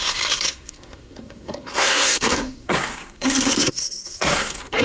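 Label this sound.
metal clinking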